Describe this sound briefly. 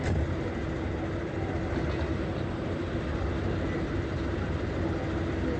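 Fire engine's engine idling at the kerb: a steady rumble with a constant hum.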